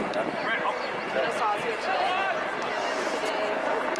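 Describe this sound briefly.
Men shouting calls and encouragement across an open rugby field, too distant to make out the words.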